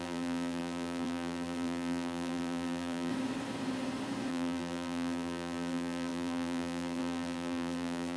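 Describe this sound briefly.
Steady hum of a powered-up Mitsubishi FX10 wire EDM machine: a constant low electrical tone over fan-like hiss, with no change as the control keys are pressed.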